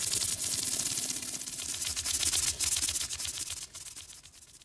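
Fast, even mechanical clatter over a steady hiss, fading away over the last second or so.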